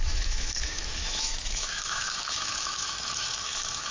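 Fish frying in olive oil in a Dutch oven: a steady sizzle with fine crackles. A low rumble sits under it for the first two seconds.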